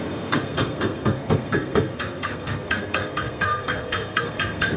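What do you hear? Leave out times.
Chipping hammer tapping slag off a fresh weld on a small steel part.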